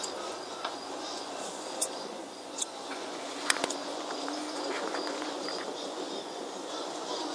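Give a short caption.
A recording of a Green Line trolley ride played back through a Sony handheld voice recorder's small speaker: a steady hiss of travel noise with faint voices and a few sharp clicks.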